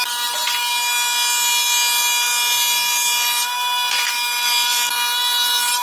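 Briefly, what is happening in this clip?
Industrial thickness planer running and planing wooden boards: a steady, high machine whine whose pitch shifts to a new level a few times, with a few faint knocks.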